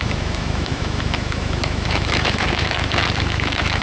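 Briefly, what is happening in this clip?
Thin clear plastic bag crinkling as it is handled and turned with a small wooden toy boxcar inside.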